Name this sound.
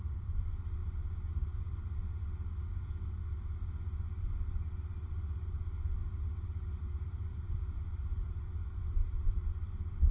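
background noise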